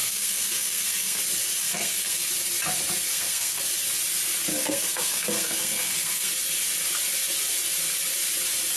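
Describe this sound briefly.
A few metal clicks as a drain stopper is fitted into a stainless steel sink.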